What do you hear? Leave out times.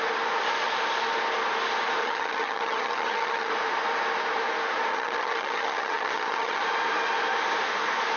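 Steady background hiss with a faint, even hum running underneath: the constant noise floor of a webcam's audio feed, with no distinct sounds from the animals.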